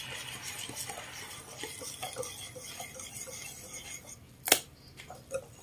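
Wire whisk stirring a thin puto batter of flour, sugar and water in a ceramic bowl: faint swishing with light clinks of the wires on the bowl, and one sharper knock about three-quarters of the way through.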